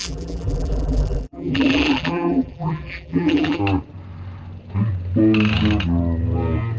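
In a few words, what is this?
fishing reel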